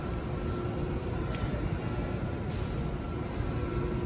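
Loud, steady low rumble of an underground metro station, with a faint steady hum above it.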